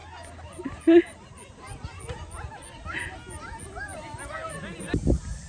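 Voices of people shouting and talking across an open field during a soccer game, with one short loud call about half a second in. A low rumble comes in near the end.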